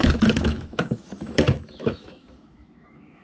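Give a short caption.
Cardboard box rustling and crackling while a plastic wet-and-dry vacuum cleaner and its hose are pulled out of it.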